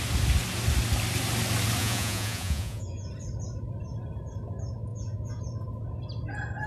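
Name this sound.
rooster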